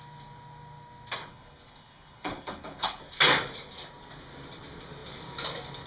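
Clicks and clunks of a ceiling-mounted X-ray tube being unlocked and pushed up out of the way, the loudest about three and a half seconds in. A steady low hum stops about two seconds in.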